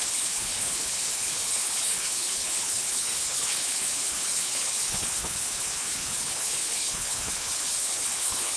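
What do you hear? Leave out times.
Tall waterfall's steady rush of falling water, an even hiss. Low wind rumbles on the microphone a few times.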